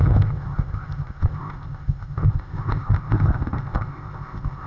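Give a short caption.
Rattling and irregular knocks from a bike and its mounted camera jolting over a rough, stony dirt trail, over a steady low hum.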